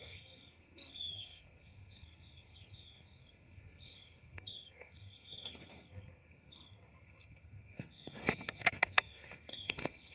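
A flock of small birds chirping in the trees: short, high, falling chirps repeated quickly over and over, faint. Near the end a quick cluster of sharp clicks is louder than the birds.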